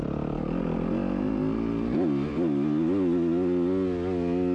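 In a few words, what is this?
dirt bike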